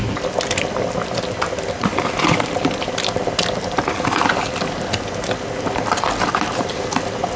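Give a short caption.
A pan of spiced goat soup boiling, a steady bubbling hiss.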